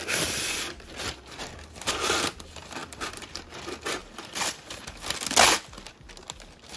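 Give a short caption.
Parchment paper crinkling and rustling in irregular bursts as hands fold and press it into a glass baking dish.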